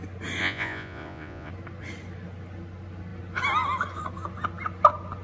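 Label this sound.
laughter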